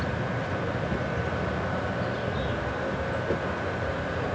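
Steady low rumble and hum of a large container ship's engines and machinery as it passes close by, with a thin steady whine above the rumble. A few faint short high chirps come and go.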